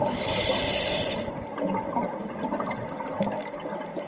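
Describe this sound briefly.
Scuba regulator breathing underwater.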